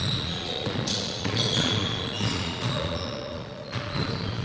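A basketball being dribbled during play, repeated bounces on the court, with several short high squeaks over them.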